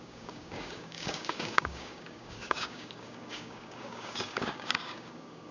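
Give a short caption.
A small dog biting and tearing at a cardboard Corn Chex cereal box: irregular crinkles, small rips and knocks of thin cardboard.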